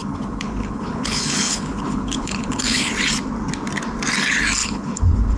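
Thin metal sections of a telescopic pen fishing rod scraping and clicking as they are handled and fitted together: three soft scrapes with light clicks between them.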